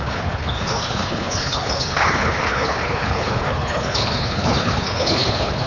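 Live youth basketball game in a gymnasium: sneakers squeak repeatedly on the hardwood, the ball bounces on the floor, and spectators and players call out over the gym's echoing background noise.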